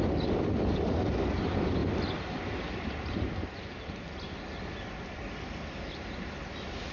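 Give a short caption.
Wind gusting across the microphone.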